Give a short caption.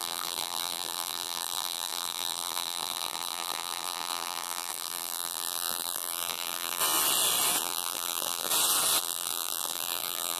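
Electric toothbrush running with a steady buzz while a capuchin monkey chews on the brush head, the texture of the buzz shifting now and then.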